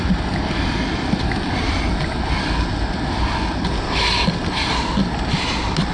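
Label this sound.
wind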